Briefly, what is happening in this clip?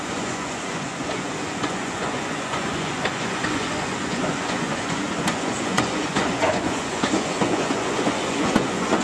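Steady rumble and clickety-clack of a passenger carriage running along the rails, heard from aboard the moving train.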